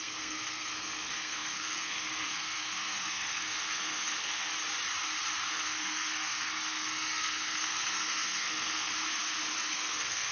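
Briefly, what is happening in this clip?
Model train running across a model truss bridge.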